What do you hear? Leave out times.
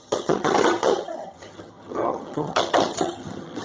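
Packaging wrap crackling and tearing in many short irregular bursts as a tightly wrapped parcel is prised open with a screwdriver.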